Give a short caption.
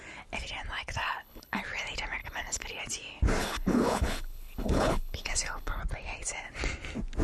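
Hands swirling and pumping over the foam cover of a Blue Yeti microphone: close, muffled rubbing with soft thumps.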